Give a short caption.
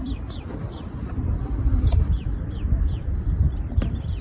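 Small birds chirping.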